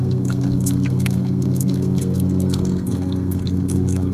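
Small dog chewing food taken from a hand: many quick, wet smacking clicks, over a steady low hum.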